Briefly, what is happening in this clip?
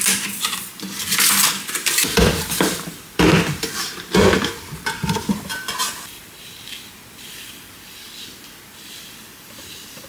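Plastic packaging film crinkling as stainless steel food containers are handled.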